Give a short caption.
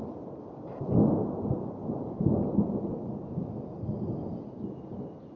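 Distant aerial fireworks booming: several rolling, echoing booms.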